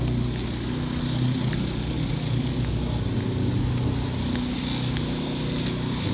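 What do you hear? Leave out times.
Steady low hum of running machinery, a constant drone over a hiss.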